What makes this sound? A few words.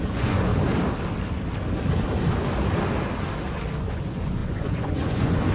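waves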